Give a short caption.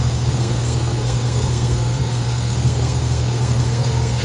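Pork sizzling on a tabletop barbecue grill plate over a steady low hum, with a few sharp clicks of metal tongs and scissors against the plate.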